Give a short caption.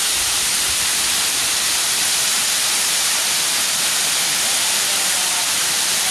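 Waterfall rushing: a steady, even hiss of falling water.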